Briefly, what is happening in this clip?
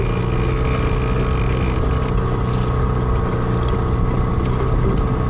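Small 6 hp outboard motor on an inflatable boat running steadily at trolling speed.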